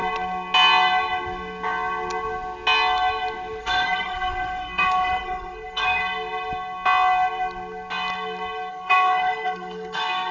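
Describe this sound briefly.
The campanone, the largest church bell in the tower, ringing a distesa.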